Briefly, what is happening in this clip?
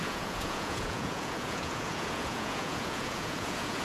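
Whitewater rapid rushing and churning around a kayak, a loud steady roar of broken water.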